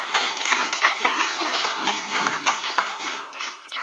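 Audience applauding: a dense patter of hand claps that dies away near the end.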